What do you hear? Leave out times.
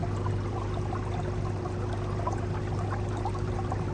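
Aquarium water circulation: water trickling and bubbling steadily over a constant low hum from the tank's pumps and filtration.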